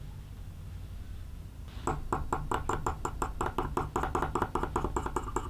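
Small wire whisk beating an egg yolk in a glass bowl: a rapid, even clinking of the wires against the glass, about eight strikes a second, starting about one and a half seconds in.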